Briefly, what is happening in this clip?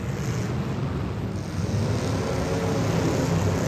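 Several demolition derby cars' engines revving hard and racing at once, their pitch rising and falling as the cars drive at and ram one another.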